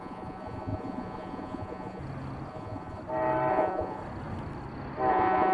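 Two blasts of the approaching Amtrak GE P40DC locomotive's Nathan Airchime five-chime air horn, the second a little longer than the first, over the low hum of the train's diesel engines.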